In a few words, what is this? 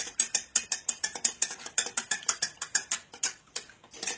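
stirring glass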